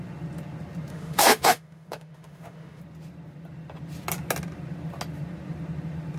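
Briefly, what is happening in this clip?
Cordless drill motor running steadily while drilling through a thin vinyl floor plank.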